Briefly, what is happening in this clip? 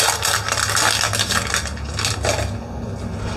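Foil wrapper of a Pokémon card booster pack crinkling and tearing as it is opened.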